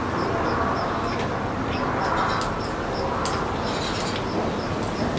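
Outdoor ambience: a short, high chirp repeats about three times a second and stops about halfway through, over a steady background hiss, with a few faint clicks.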